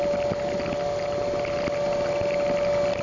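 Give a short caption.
CNC mill-turn lathe roughing the outside diameter of a spinning steel part under flood coolant: steady spray and cutting noise over the machine's running hum.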